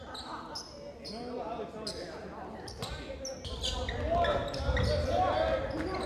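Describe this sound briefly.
Live game sound in a gymnasium.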